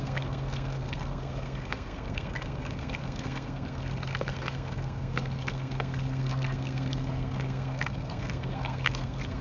興達港遊艇碼頭, Qieding Dist., Kaohsiung City - At the marina
At the marina, Plane flying through, Bird call, Sound of the waves
Zoom H2n MS+XY
Jiading District, Kaohsiung City, Taiwan, 7 May 2018